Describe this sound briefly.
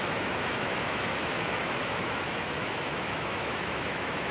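Muddy monsoon floodwater rushing steadily down a swollen creek, a constant broad roar of turbulent water.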